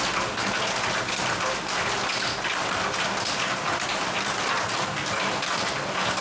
rain drops percussion ensemble near the gymnasium, Zitna ulica. it started to rain this day, after weeks of heat.
(PCM D-50)